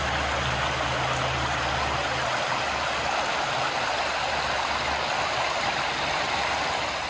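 A small woodland stream running over stones, a faint, steady, even rush of water.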